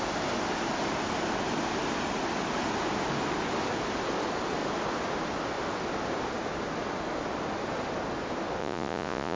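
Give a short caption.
Skeena River in flood, fast water rushing past a bridge pier: a loud, steady rush.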